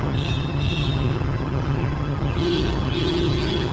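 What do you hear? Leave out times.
Steady street-traffic rumble with vehicle horns sounding.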